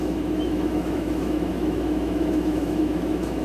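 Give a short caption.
A steady machine hum with one constant low tone and no changes or sudden sounds.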